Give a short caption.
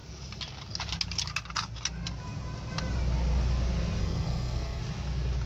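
Small plastic toy vehicles being handled: a run of light plastic clicks and rattles.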